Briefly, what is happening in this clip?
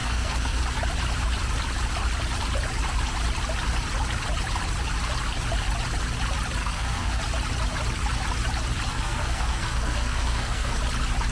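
Bell-shaped fountain jet spilling steadily into a shallow basin: continuous splashing water, with a low rumble underneath.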